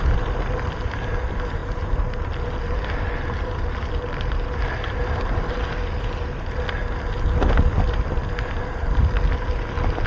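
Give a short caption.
Bicycle riding along a trail: steady tyre rumble and wind buffeting the microphone.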